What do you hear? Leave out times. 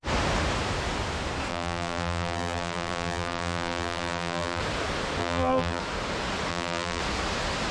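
Steady rushing of a waterfall.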